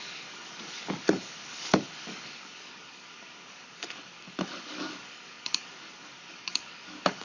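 Irregular clicks and light knocks from a computer keyboard and mouse at a desk, about ten of them, the loudest two a little after a second in, over a low steady hiss.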